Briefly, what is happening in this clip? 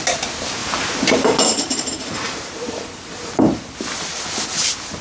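Small glass and metal utensils clinking and knocking on a wooden table as they are handled.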